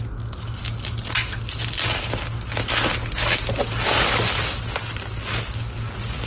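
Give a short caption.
Plastic bubble wrap crinkling and tearing as it is slit with a box cutter and pulled off a glass cup, with a few sharp clicks along the way.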